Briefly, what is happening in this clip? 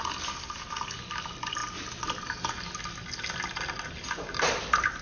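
Ginger drink pouring and dripping from an aluminium pot through a plastic tea strainer into a cup.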